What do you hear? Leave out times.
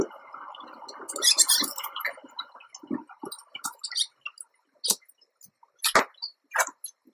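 Paper nesting material rustling and crinkling with scattered light clicks and taps as a mother rodent moves about her nest of newborn pups in a wire cage.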